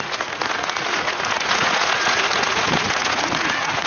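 Steady rain falling, a dense run of small drop impacts close to the microphone.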